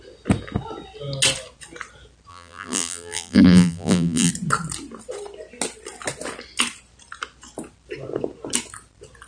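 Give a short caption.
A person chewing a mouthful of french fries close to the microphone: soft wet mouth clicks and crunching, irregular, with short quiet gaps between.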